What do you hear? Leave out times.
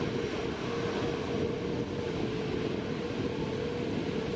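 Airbus A330neo's Rolls-Royce Trent 7000 turbofan engines running as the airliner taxis and turns on the runway.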